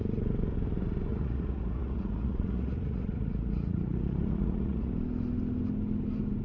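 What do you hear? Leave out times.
SYM Cruisym 250 scooter's single-cylinder engine running on a rough dirt track, its pitch rising and falling with the throttle.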